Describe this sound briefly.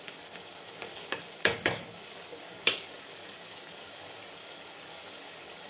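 Egg, potato and cauliflower curry sizzling in a metal kadai while a spatula stirs it, scraping and knocking against the pan.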